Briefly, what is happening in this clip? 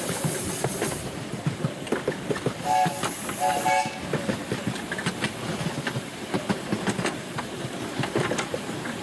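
A 7¼-inch-gauge miniature railway train heard from aboard an open carriage.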